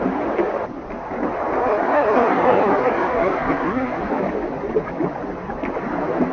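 Steady rushing water noise, dipping briefly about half a second in and swelling louder around one and a half to two and a half seconds in.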